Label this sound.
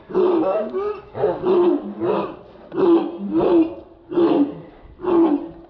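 dog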